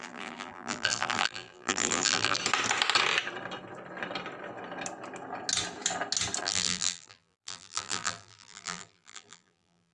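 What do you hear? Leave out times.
Marbles rolling round a plywood spiral marble-run track: a steady rolling rumble that swells in waves as several marbles run at once.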